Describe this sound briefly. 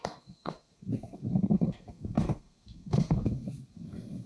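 Corded steam mop pushed across a hard floor.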